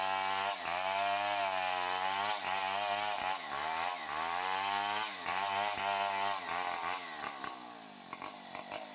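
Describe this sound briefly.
Stihl 070 large two-stroke chainsaw ripping lengthwise through a log under load, its engine note steady with slight wavering.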